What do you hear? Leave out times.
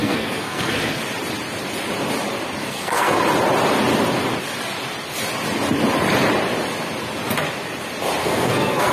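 Bowling alley din: bowling balls rolling down the lanes in repeated rumbling swells and pins being struck, with several sharp knocks, over a constant noisy background.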